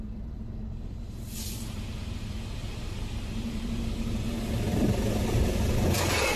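Touchless car wash machinery heard from inside the car: a low rumble with a steady hum that slowly grows louder. Near the end a loud, even rushing hiss starts suddenly as spray or blown air reaches the car.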